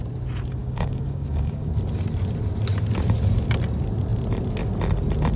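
Steady low rumble of a car, heard inside the cabin, with crinkling and rustling of a paper hot dog tray and paper bag being handled.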